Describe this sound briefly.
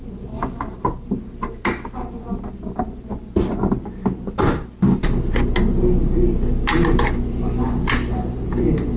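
Scattered light clicks and taps of small parts being handled.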